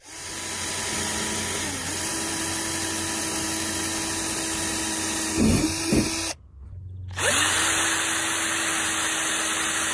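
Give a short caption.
Cordless drill boring holes through a plastic kayak deck for the rudder lines: a steady motor whine in two runs.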